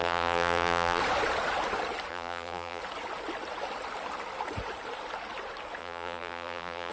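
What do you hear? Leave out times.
Steady rushing water of a pool waterfall and spa spillover.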